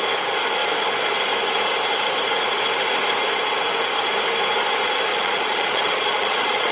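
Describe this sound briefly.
Engine lathe spindle running at about 700 RPM on freshly replaced spindle bearings, with the power feed taking a light turning cut on a 1045 cold-rolled steel bar using a Seco WNMG insert. A steady machine hum and gear whine with several held tones, unchanged throughout.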